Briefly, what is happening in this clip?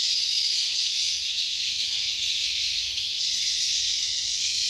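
Swiftlets in a swiftlet house: a dense, unbroken twittering chorus of high calls.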